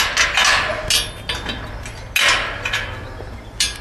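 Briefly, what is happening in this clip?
Metal clinks, knocks and scrapes as the steel front guard of a logging wagon is worked loose and pulled off.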